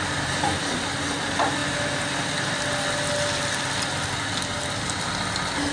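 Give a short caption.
Large Hitachi hydraulic excavator's diesel engine running steadily as it digs.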